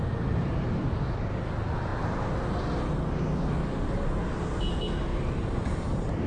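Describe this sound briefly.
Steady road and traffic noise while travelling along a busy city street: a dense low rumble of engines and tyres.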